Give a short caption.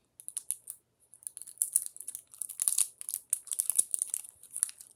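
Plastic wrapper on a kinetic sand container being crinkled, picked at and torn as it is worked off.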